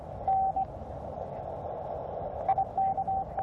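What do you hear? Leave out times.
Morse code (CW) signal coming through the speaker of a Tecsun PL-368 shortwave receiver: a single keyed tone of dots and dashes over band noise.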